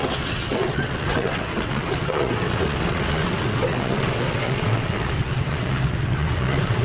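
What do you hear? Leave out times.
Heavy diesel construction machine running steadily with a low engine drone.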